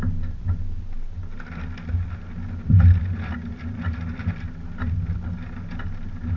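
Water slapping and lapping against the hulls of a small sailing trimaran lying still, over a steady low rumble, with a heavier slap a little over two and a half seconds in.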